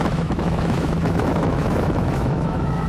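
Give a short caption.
Roller coaster train running at speed through a dark show building: a loud, steady rumble with wind rushing over the microphone.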